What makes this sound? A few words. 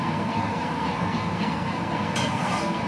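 machine hum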